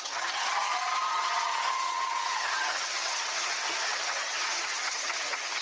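Audience applauding in a gymnasium, with a voice cheering over the clapping in the first half.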